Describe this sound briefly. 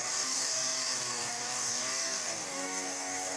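Petrol brushcutter engine running at high revs while cutting long grass.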